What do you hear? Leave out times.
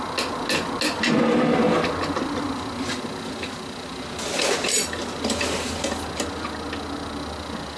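Small steel parts of a one-arm bandit's payout mechanism being handled: light metallic clicks and clinks as payout-slide springs are hooked on, with a brief scraping rustle.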